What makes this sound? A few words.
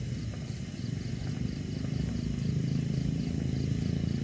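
gas stove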